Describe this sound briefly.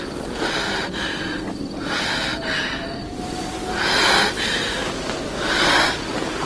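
A woman's faint breathing: a run of short, repeated breaths.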